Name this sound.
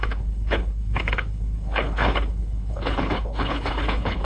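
typewriter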